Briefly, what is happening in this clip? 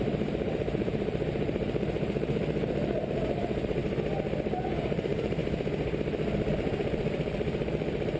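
Rental kart engines idling in a queue, the nearest one close to the microphone running with a steady, fast, even putter and no revving.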